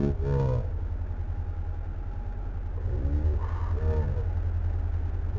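ATV engine revved in short throttle blips as it pushes through creek water: a pair right at the start, another pair about two and a half seconds in, and one more at the end, over a steady low rumble.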